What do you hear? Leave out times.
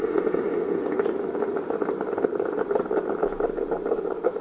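Ninja CP307 Hot and Cold Brewed System coffee maker starting its brew cycle, running very loud with a rapid buzzing rattle.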